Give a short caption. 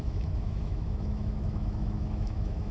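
Fishing boat's engine running steadily, a constant low drone and hum, with a couple of faint clicks over it.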